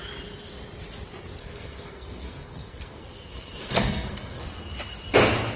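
Wooden door and its metal bolt knocking and rattling twice near the end, the second knock louder, over low rumbling from the handheld microphone.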